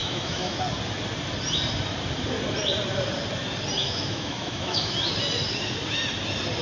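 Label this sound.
bird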